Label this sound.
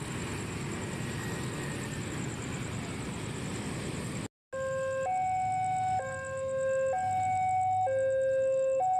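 crossing alarm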